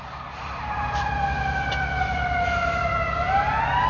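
Fire engine siren wailing as the apparatus approaches, growing louder. Its pitch falls slowly, swings back up about three and a half seconds in, then begins to fall again.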